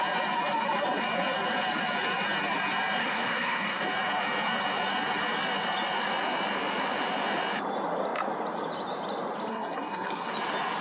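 Nikon Coolpix P1000's built-in zoom motor running steadily as the lens zooms out from far telephoto, stopping abruptly about seven and a half seconds in; faint outdoor background after it.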